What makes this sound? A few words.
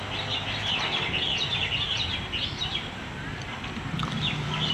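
birds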